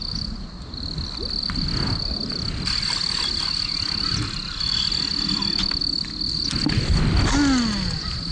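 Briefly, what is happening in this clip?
Steady high-pitched insect chorus with a few short frog calls.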